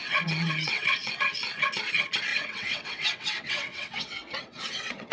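A utensil scraping and stirring a thick, sticky batter of ground rice, coconut milk and sugar around a pan in quick, repeated strokes. The batter has begun to thicken as it cooks, and it is stirred without stopping to keep it from forming lumps.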